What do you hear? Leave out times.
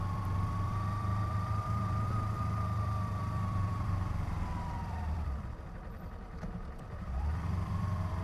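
Kawasaki Ninja 250 parallel-twin motorcycle engine under way, its pitch rising and falling with the throttle.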